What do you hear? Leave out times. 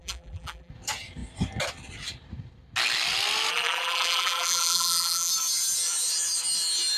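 Light clicks and taps of metal being handled.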